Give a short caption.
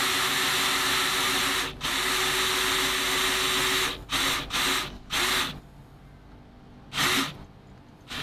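Cordless drill with a twist bit boring upward into a roof soffit.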